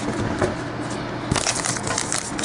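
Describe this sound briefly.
A trading card pack wrapper being torn open and crinkled by hand.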